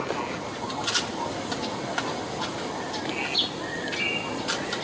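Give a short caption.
Eurasian collared dove's wings flapping at a feeder bowl.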